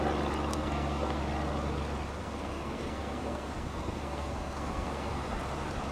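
Steady low engine hum of a running vehicle over an even rush of wind noise. The hum drops away about two seconds in, leaving mostly the wind rush.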